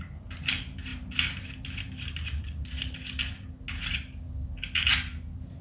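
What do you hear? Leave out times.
Wooden parts of a Louet S10 spinning wheel being handled and fitted together: light clicks and knocks, about a dozen, at irregular intervals.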